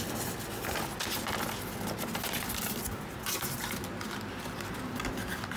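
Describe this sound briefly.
Paper booklet pages rustling and flipping, and a small cardboard box and card insert being handled, with scattered clicks and taps.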